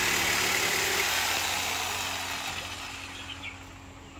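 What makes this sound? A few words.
power saw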